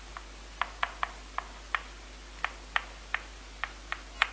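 Chalk clicking against a blackboard as words are written: about a dozen short, sharp taps at an uneven pace, a few a second.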